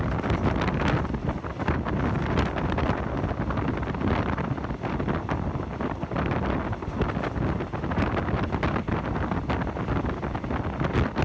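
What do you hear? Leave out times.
Wind buffeting the microphone at an open window of a moving train, over the steady rumble of the train running on the rails.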